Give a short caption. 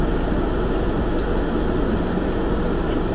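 Motorhome driving slowly across a ferry's vehicle deck: steady engine and rolling noise.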